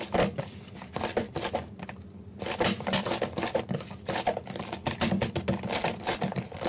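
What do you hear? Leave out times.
Large puffy green slime squeezed and stretched by hand, giving dense, irregular crackling and popping clicks in rapid clusters.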